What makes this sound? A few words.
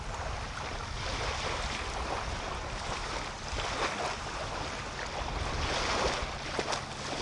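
ocean waves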